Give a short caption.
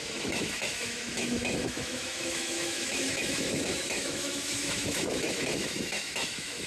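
JR Central 211 series 5000-subseries electric train pulling out of the station, its wheels clicking repeatedly over rail joints as the cars roll past.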